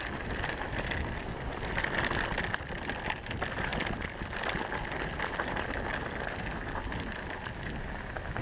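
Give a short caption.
Bicycle riding over a rough dirt trail, heard from an action camera on the rider: a steady rush of wind on the microphone mixed with constant rattling and knocks from the bike over the bumpy ground.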